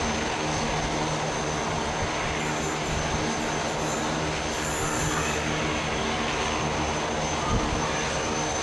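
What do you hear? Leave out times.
Twin CFM56-7B jet engines of a Boeing 737-800 on approach to land: a steady jet drone with a low multi-tone hum and a thin high whine running through it.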